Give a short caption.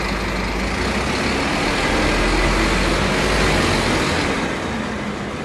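City bus engine running in street traffic beside the pavement.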